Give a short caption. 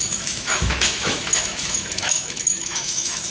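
A dog running zoomies on a hard floor: scrabbling paws and short yips and whimpers.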